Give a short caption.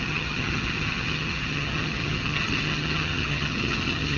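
A swollen river running high through rapids: a steady rush of fast water.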